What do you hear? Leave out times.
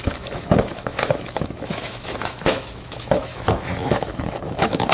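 Plastic wrapping on a sealed box of trading cards crinkling and tearing as it is opened by hand.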